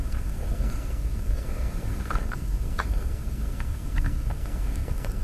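Low steady background hum with a few faint, scattered clicks spread over the middle and latter part.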